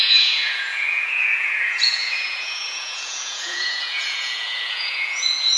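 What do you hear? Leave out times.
A chorus of many small birds chirping and singing at once: overlapping high calls that run on without a break.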